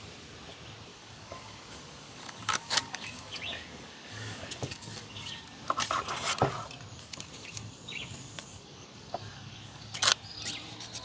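Dry sticks and kindling handled and stacked among stones for a fire: scattered light knocks and scrapes of wood, in a few clusters about two and a half, five and a half and nine and a half seconds in.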